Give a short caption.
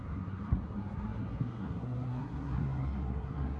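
A steady low rumble of a motor vehicle.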